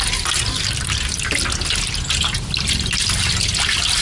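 Water trickling from a glass into a steel plate while a hand swishes it through thick spice paste: irregular splashing and wet squelching as the masala is dissolved into a liquid.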